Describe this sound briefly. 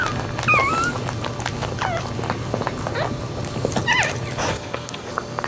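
Newborn Maltese puppy squeaking.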